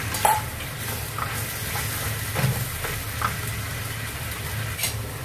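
Pork feet, onions and peanuts sizzling in a frying pan while being stirred with a slotted spatula, with a few sharp clicks and scrapes of the spatula against the pan over a steady low hum.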